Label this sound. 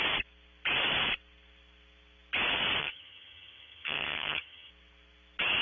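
barn owl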